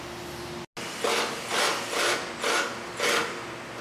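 Five short scraping, rasping strokes about half a second apart, following a brief dropout in the sound.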